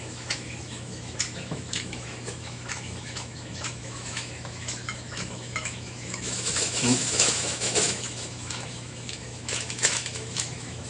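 Chopsticks tapping and scraping in a ceramic bowl of noodles, in light scattered clicks, with a plastic seaweed packet rustling for a couple of seconds about seven seconds in, over a steady low hum.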